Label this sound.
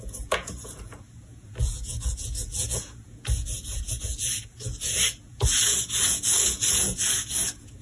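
oil pastel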